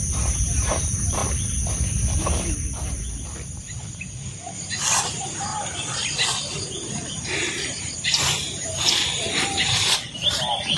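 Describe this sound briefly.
Outdoor ambience of a grassy hillside.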